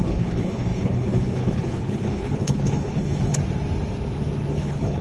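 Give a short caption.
Steady low engine and road hum of a vehicle driving slowly, heard from inside its cabin.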